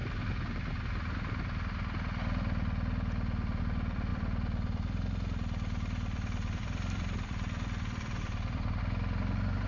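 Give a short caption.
Motorcycle engine running steadily under way, with wind rushing over the microphone.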